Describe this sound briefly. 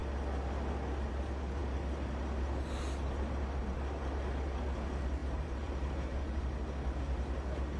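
Steady low rumble of a vehicle engine idling close by, without letting up.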